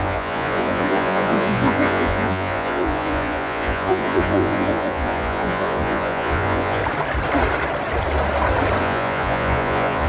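Shallow river flowing over a stony bed: a steady rush of water, with a few small splashes as hands work through the water.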